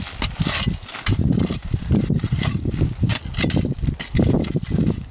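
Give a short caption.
A coa's flat metal blade chopping and scraping into dry, clumpy soil again and again, with clods knocked loose, as a seed hole for maize is dug by hand.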